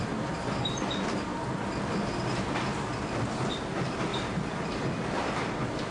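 New York City subway train running, a loud steady rumble with the wheels clacking over the rails and a few brief high squeals from the wheels.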